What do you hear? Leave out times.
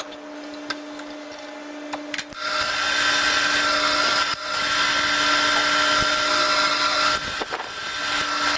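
A drill press bit cutting 1/4-inch holes through half-inch-thick stainless steel flat bar: a steady motor hum under a loud, high cutting sound.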